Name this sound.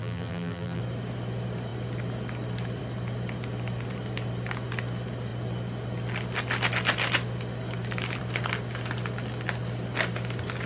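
plastic wrapper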